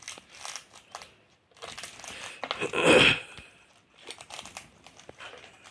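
Alexandrine parakeets crunching pieces of Kurkure corn snack in their beaks: scattered crisp little cracks, with a longer, louder crunch about halfway through.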